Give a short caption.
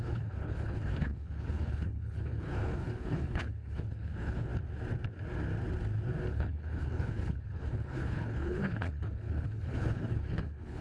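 Racing powerboat's engines running hard at speed, mixed with rushing wind and water noise. The higher part of the sound keeps dipping for a moment at uneven intervals.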